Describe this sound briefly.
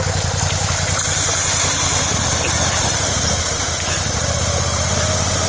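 Suzuki SV650's V-twin engine running as the motorcycle rides through a shallow creek, with water splashing around the wheels. The engine grows fainter as the bike moves away across the water.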